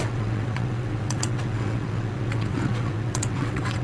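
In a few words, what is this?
touchscreen taps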